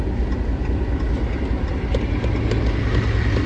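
Pickup truck engine idling, heard from inside the cab as a steady low rumble.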